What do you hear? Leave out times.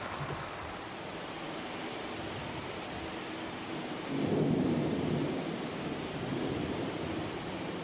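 Steady heavy rain with rolling thunder.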